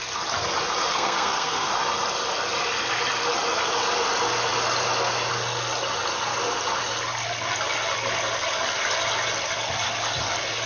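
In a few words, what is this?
shower water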